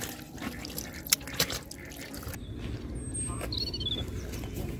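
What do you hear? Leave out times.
Catfish wriggling and flopping through shallow muddy water.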